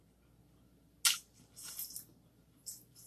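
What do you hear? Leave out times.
Close-up eating sounds: biting into and chewing boiled corn on the cob, with irregular short mouth smacks and clicks.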